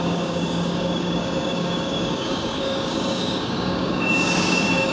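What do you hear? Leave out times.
ED250 Pendolino electric train arriving and braking to a stop.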